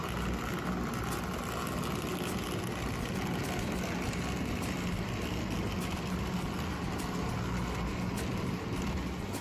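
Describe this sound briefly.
Prewar Lionel 225E O gauge toy steam locomotive and its cars running on three-rail tubular track: a steady motor hum and wheel rumble, with light clicks at a regular rhythm.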